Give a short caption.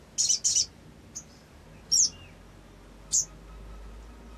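Male olive-backed sunbird calling.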